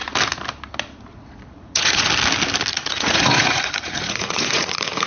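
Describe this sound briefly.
Crinkly plastic frozen-food bag crackling as it is handled and tipped out into a bowl.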